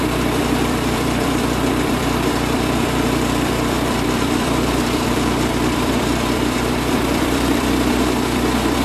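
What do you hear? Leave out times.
Woodland Mills HM130MAX portable bandsaw mill running steadily under power, its gasoline engine driving the band blade through a spruce log.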